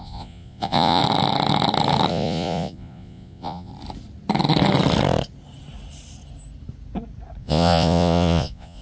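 A sleeping Boston terrier snoring, with a loud snore every two to three seconds and quiet pauses between breaths. Some snores carry a low buzzing tone.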